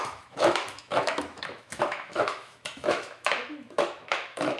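A border collie panting quickly, about two or three breaths a second, with plastic clattering as she works at a plastic crate during a recycling trick.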